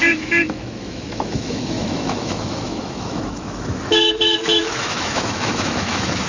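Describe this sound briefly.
Car horn tooting.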